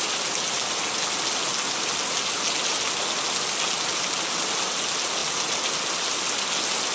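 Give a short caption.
Steady rain: an even, unbroken hiss of falling rain, with a faint fine ticking of individual drops.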